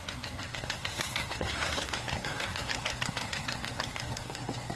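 Stuart Williamson model vertical steam engine running on live steam, chugging in a quick, even beat of about six strokes a second.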